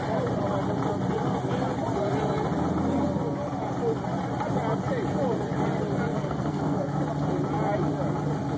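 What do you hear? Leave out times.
A car engine idling steadily at a drag strip, with people talking over it.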